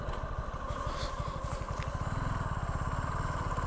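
Motorcycle engine running steadily while riding along the road, a fast, even beat of exhaust pulses.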